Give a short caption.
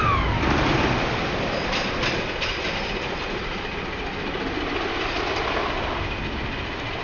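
Rail cars rattling and rumbling steadily along a track.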